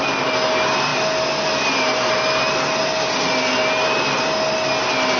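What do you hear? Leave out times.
Bagless upright vacuum cleaner running steadily while pushed back and forth over carpet. Its motor whine wavers slightly in pitch with each stroke.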